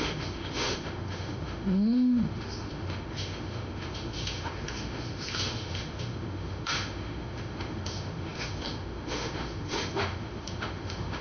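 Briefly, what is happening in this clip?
Eating sounds: chewing, and metal chopsticks clicking against a glass dish.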